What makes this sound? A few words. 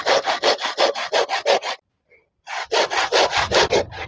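hand saw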